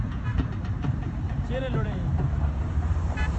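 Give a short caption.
Motor vehicles in a slow convoy running with a steady low rumble, with car horns tooting.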